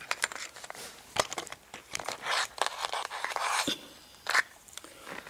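Close rustling and scraping noises, fullest in the middle, with a few sharp clicks; the loudest click comes near the end.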